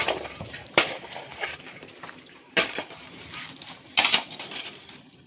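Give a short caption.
Scattered light clinks and crunching knocks, coming irregularly with short gaps between them.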